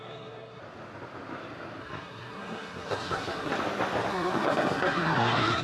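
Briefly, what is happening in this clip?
BMW 650i Gran Coupé's twin-turbo V8 revving hard in repeated rising bursts as the car pulls away.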